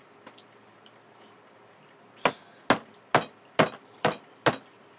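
Metal spoon clinking against a glass bowl six times in an even rhythm, about two strikes a second.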